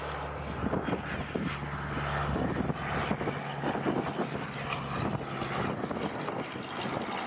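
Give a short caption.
Single-engine piston propeller aircraft, a Cessna high-wing trainer, droning steadily as it flies past at low height.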